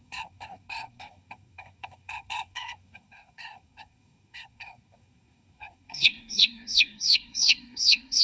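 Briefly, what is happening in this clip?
Chicks peeping.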